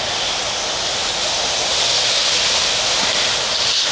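Steady outdoor background hiss with no distinct events, swelling slightly about halfway through.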